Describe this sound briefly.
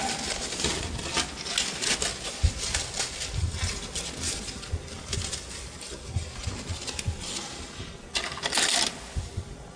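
Stiff starched lace rustling and crinkling as it is folded into pleats and pinned by hand.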